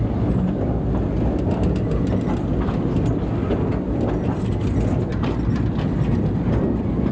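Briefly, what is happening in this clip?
Narrow-gauge railway carriage running steadily along the track: a continuous rumble of wheels on rail with frequent clicks and knocks from the rail joints and running gear.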